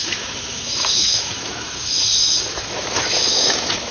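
Insects trilling steadily at a high pitch, with a second, lower buzzing call that repeats about once a second. A few light clicks of stones being handled come through, one about a second in and one near the end.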